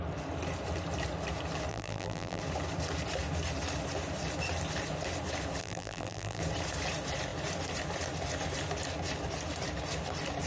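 Wire whisk beating a thin, frothy cake batter in a plastic bowl: quick, continuous wet clicking and sloshing strokes that stop shortly before the end. A steady low hum lies underneath.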